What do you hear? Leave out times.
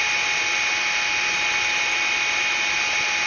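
Steady background hiss with a faint, thin, steady high whine in it, unchanging throughout.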